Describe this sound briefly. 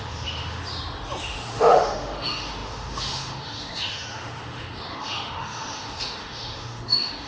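Birds chirping in short, scattered calls.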